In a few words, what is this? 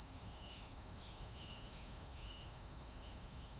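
insects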